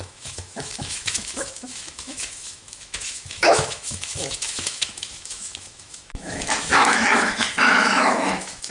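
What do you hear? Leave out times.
Four-week-old Border Collie puppies playing on newspaper, their paws and tussling making a constant crackly rustle.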